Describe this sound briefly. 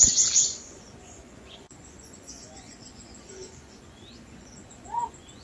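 Birds calling faintly.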